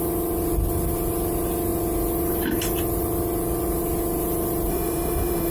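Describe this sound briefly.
Paint spray gun hissing as it sprays a board, over a steady hum.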